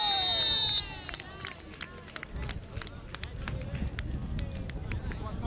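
Players yelling and cheering for a scored penalty kick, a loud burst of several voices falling in pitch. A high steady tone sounds over it for about a second, and scattered sharp clicks follow.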